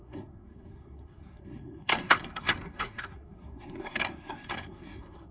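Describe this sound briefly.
Irregular bursts of light clicking and clattering, as of small hard objects being handled, in about half a dozen clusters with quiet between them. One sharp click, early in the first cluster, is the loudest.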